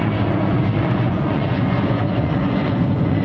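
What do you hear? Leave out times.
US Air Force C-32A (Boeing 757-200) climbing out after takeoff, its twin Pratt & Whitney PW2040 turbofans at climb power. Loud, steady jet engine noise with a high whine that slowly falls in pitch as the aircraft passes.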